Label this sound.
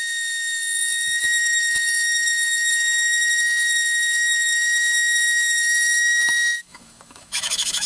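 rotary tool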